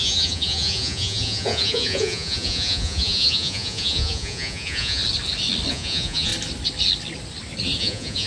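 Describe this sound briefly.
Outdoor chorus of birds chirping and insects trilling, a continuous high chatter of rapid chirps.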